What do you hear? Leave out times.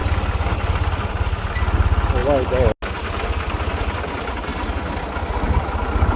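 Wind buffeting a phone microphone in open country.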